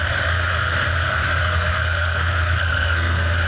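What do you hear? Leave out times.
Kitfox IV floatplane's engine and propeller running steadily in flight, a constant low drone with no change in pitch or level.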